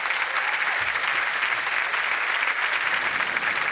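Studio audience applauding steadily, a dense wash of handclaps.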